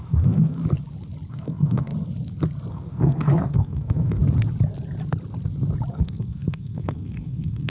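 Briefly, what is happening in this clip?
Muffled underwater sound picked up by a camera held underwater: a low rumble of moving water with swells in loudness and many scattered clicks and crackles.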